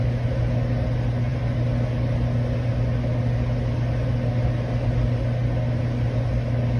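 A small electric fan running: a steady low motor hum with an even airy hiss.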